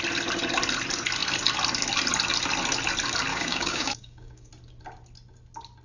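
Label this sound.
pouring water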